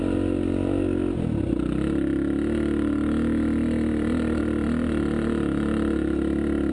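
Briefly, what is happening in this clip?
Dirt bike engine running hard on the trail, its note rising and falling again and again as the rider works the throttle and gears, picked up close from a camera mounted on the bike.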